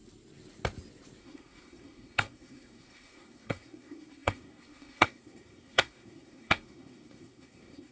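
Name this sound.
tool strikes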